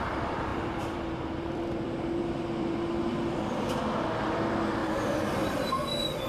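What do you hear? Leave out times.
Heavy truck approaching and passing close by in slow traffic.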